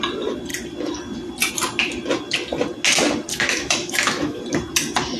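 Eating sounds at the table: scattered small clicks, smacks and crackles of chewing and of fingers picking apart a seafood boil, over a faint steady hum.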